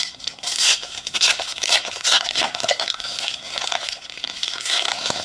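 Foil wrapper of a 1991 Upper Deck baseball card pack being torn open and crinkled by hand, a rapid, irregular crackling.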